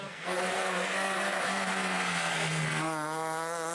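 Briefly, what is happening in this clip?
Rally cars' engines running at high revs in clips cut one after another. In the longest clip the engine's pitch climbs steadily as the car accelerates.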